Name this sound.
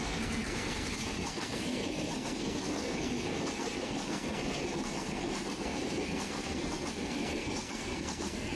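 train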